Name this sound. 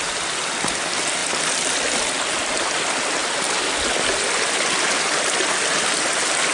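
stream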